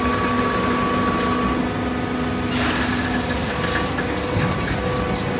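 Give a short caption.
Automatic horizontal hydraulic baler running: a steady motor and pump hum with a held whine.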